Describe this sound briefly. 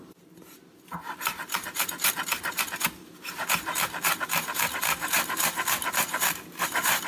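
Chef's knife rapidly chopping rosemary on a plastic cutting board.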